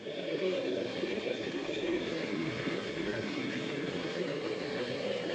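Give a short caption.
Hand-held gas blowtorch burning with a steady hiss as its flame heats a soldered joint on copper heating pipe.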